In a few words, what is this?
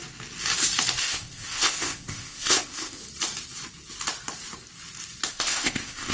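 bubble wrap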